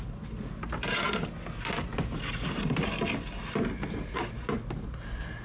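Straightened wire coat hanger rubbing and clicking against a plastic kayak hull as it is fed through a drilled hole, in irregular scrapes and taps with a sharper click a little under four seconds in.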